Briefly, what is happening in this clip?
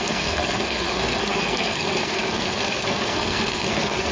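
Steady trickle of water running in a small, shallow irrigation ditch.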